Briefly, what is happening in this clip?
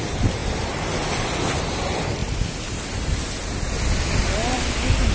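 Sea surf breaking and washing up on a sandy, rocky shore, with wind rumbling on the microphone.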